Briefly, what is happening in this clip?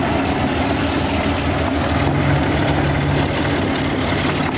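Alco 12-251 diesel engine of a CP Alco road-switcher locomotive running steadily.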